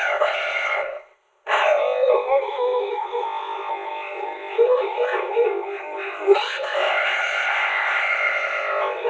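A dog howling: a long howl that breaks off about a second in, then a second, much longer howl that wavers in pitch, goes higher about six and a half seconds in and drops back near the end.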